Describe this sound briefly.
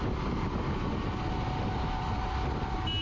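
Royal Enfield Himalayan's 411 cc single-cylinder engine running at a steady highway cruise, mixed with wind and road noise, with a few short high chirps now and then.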